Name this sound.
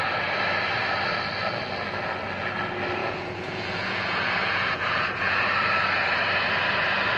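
CB radio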